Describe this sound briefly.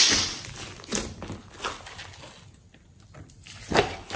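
Hands kneading and squeezing a thick mass of slime mixed with clay, making wet squelches and crackling pops.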